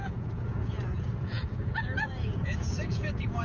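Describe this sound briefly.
Steady low road and engine rumble inside a moving car's cabin.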